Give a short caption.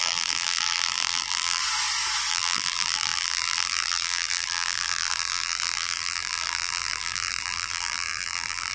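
Borewell being flushed during drilling.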